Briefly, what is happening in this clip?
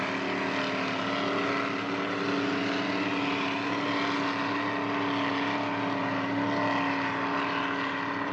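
Racing powerboat engines running flat out, a steady engine sound made of several tones that drift slightly in pitch.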